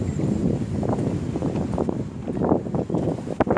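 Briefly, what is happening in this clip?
Gusty wind buffeting a phone's microphone.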